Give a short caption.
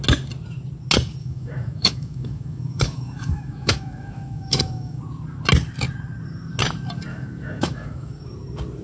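A hand digging tool struck into the ground about a dozen times at an uneven pace, each blow a sharp knock.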